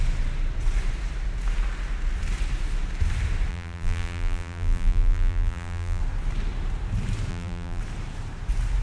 Neufchâteau, Belgique - Cistern
Two cisterns lie near the road. These two dead objects are for sale. One is open, it's possible to enter in.
My friends let me 30 seconds to record something, so I botched a recording. This is a John Grzinich like sounding object. I will urgently go back inside.